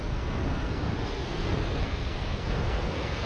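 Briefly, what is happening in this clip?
Rough sea surging and breaking on shore rocks, with wind buffeting the microphone: a loud, steady rushing noise, heaviest in the lows.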